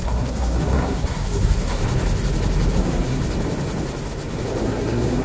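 Large drums with their heads rubbed by hand, giving a low, continuous rumble.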